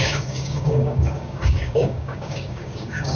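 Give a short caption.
Pot of borscht boiling on a gas stove: soft, irregular bubbling and popping of the soup surface, over a faint steady low hum.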